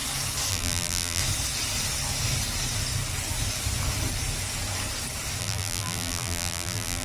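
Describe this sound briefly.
Batter-coated chicken wings frying in hot oil in a pan: a steady sizzle.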